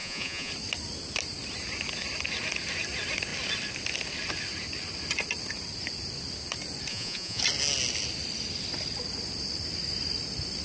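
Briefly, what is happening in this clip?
Steady high-pitched chirring of insects, crickets or similar, in the waterside vegetation.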